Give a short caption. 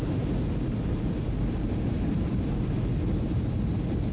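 Steady low rumble of engine and airflow noise inside the cabin of a Boeing 757 airliner on approach to landing.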